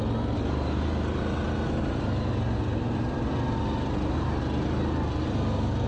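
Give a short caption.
Single-cylinder engine of a 2019 Yamaha Kodiak 700 EPS ATV running steadily under way, its pitch rising and falling gently as the throttle changes.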